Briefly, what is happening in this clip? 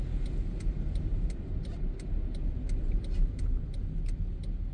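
Low, steady rumble of a car's engine and tyres, heard from inside the moving car's cabin.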